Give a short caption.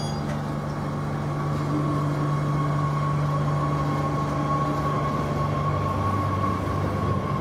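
SNCF X72500 diesel railcar passing through the station, its diesel engines droning over the rumble of the wheels.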